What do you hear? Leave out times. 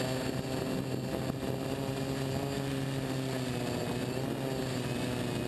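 DJI F450 quadcopter's four 2212/920kv brushless motors spinning 1045 propellers in flight, a steady buzz whose pitch wavers up and down with throttle changes.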